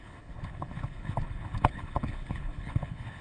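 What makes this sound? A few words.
water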